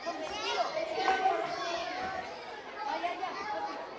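Many overlapping voices chattering, children's among them, with no clear words.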